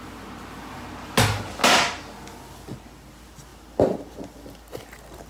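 A plastic slime tub handled and set down on a tabletop mat: two loud knocks close together about one and a half seconds in, a sharp tap about three and a half seconds in, and a few faint clicks between.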